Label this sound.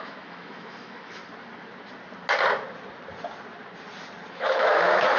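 toy truck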